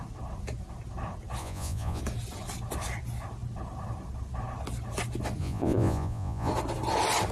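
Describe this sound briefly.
Paper and cardboard packaging handled by hand: a cardboard box is opened and set down with a couple of sharp knocks, tissue paper rustles, and printed cards are shuffled.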